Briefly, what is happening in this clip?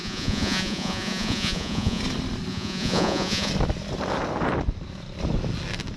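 Motocross dirt bike engines running and revving on the track.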